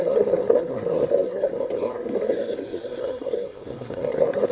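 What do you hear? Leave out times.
Scuba regulator exhaust bubbles heard underwater.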